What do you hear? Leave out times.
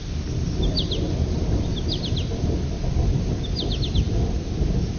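Distant thunder rumbling low and steadily during a summer thunderstorm.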